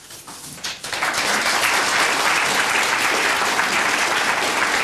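Audience applauding, a few scattered claps swelling into full, steady applause about a second in.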